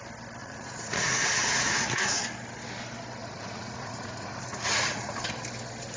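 Oven being opened and a roasting pan handled inside it. A rustling swish begins about a second in and ends in a sharp click, and a shorter swish comes about four and a half seconds in, over a steady low hum.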